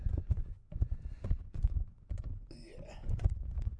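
Irregular low thumps and knocks of a hand-held camera being moved and jostled, with a short squeak about three seconds in. The noise cuts off abruptly at the end.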